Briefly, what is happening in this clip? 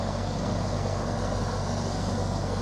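Tractor-driven wheat thresher running steadily, a loud continuous mechanical drone with the tractor engine's hum underneath.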